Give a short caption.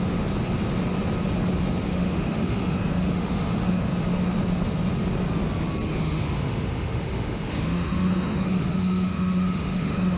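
Onboard sound of a model plane's electric motors and propellers droning steadily in flight, with wind rush and a steady high whine.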